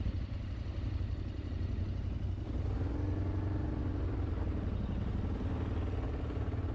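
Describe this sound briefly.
Motorcycle engine running while riding, under a heavy low rumble.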